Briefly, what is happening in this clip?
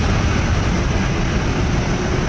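Wind rushing over the microphone together with engine and road noise from a moving two-wheeler: a loud, steady, dense rumble that shifts slightly a few times.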